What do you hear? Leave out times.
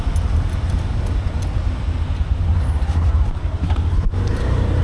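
Auto-rickshaw (tuk-tuk) running through traffic, heard from inside its open passenger cabin: a steady, heavy low rumble of its small engine and the road, with wind on the microphone.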